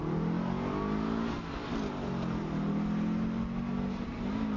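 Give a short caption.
Car engine accelerating through the gears.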